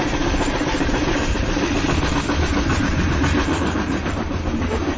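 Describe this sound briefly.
Steam train running on the rails.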